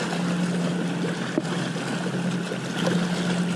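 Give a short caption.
A boat motor running steadily with a low hum, over wind and water noise.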